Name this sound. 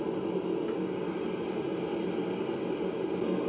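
hammer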